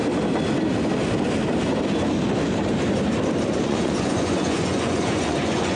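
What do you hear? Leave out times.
Freight train rolling past: the steady rumble and clatter of boxcars and covered hoppers on the rails.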